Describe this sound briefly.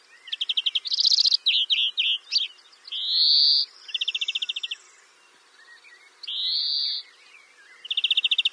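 Birds calling.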